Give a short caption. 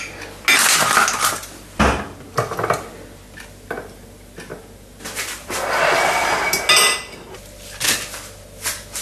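Kitchen utensils and dishes clinking and clattering as food is prepared.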